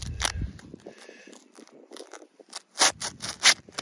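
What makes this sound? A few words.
plastic wrap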